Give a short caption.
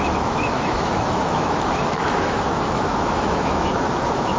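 Distant waterfowl calling faintly, in short repeated calls, over a steady outdoor background hiss.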